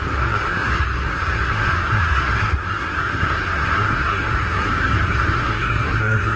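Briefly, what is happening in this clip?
Small motorbike engine running steadily at cruising speed, with a constant high-pitched whine, heard from a camera mounted on the bike amid heavy wind rumble.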